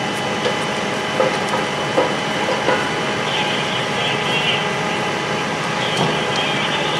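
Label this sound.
fire truck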